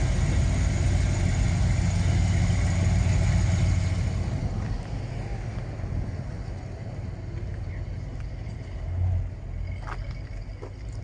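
A classic car's engine running close by as it drives past, loud and low for about five seconds and then falling away. A few faint clicks follow near the end.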